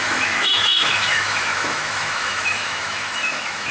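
Outdoor garden ambience: a steady hiss of background noise with a short bird call about a second in and a few faint chirps later.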